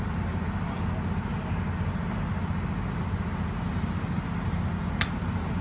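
Drilling rig machinery running, a steady low engine drone, with a single sharp metallic clank near the end.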